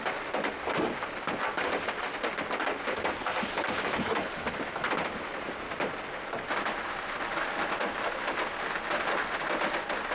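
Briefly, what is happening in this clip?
Heavy rain falling on the roof of a small van, heard from inside the cabin: a dense, uneven run of sharp drop hits over a steady hiss.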